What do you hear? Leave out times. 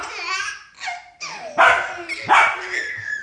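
Labradoodle giving a string of short, sharp play barks, about eight or nine, with brief pauses between them.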